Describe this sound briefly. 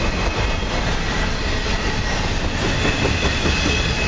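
Double-stack intermodal well cars of a long freight train rolling past: a loud, steady rumble of steel wheels on rail with continual clattering.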